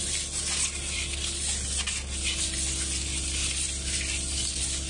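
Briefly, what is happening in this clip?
A long, steady hiss of a jet aimed at the exposed flywheel of an Isuzu 4HK1 truck engine as it is cleaned.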